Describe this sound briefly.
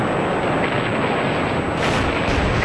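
Naval artillery bombardment: a continuous, dense din of shellfire and shell bursts.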